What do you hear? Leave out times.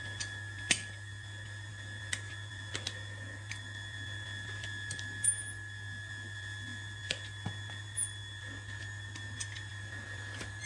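Hoof nippers cutting a horse's hoof wall: a series of sharp, irregularly spaced snaps over a steady low hum.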